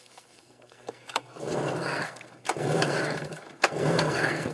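Snowmobile engine being cranked over for a compression test, in three pulls about a second apart, starting about one and a half seconds in.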